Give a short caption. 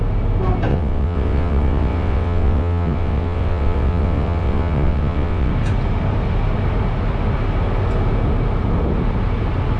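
Heavy truck diesel engine idling with a steady low rumble, with a few sharp metallic clanks from chains being handled on the lowboy trailer.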